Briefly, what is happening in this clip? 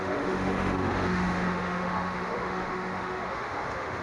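Busy roadside market ambience.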